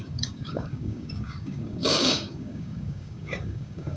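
A person's single sharp breath out, about half a second long, a little over two seconds in, amid faint scattered clicks and rustles.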